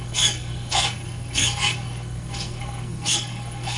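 Steering servo of a Traxxas Slash 4x4 RC truck whirring in short chirps, about eight in four seconds, as the radio's steering wheel is turned back and forth.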